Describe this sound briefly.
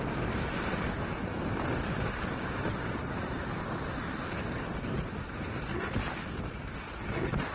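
Cross-country skis gliding fast downhill on groomed snow, heard from a camera mounted on the ski: a steady rushing hiss of wind on the microphone and the ski base on snow.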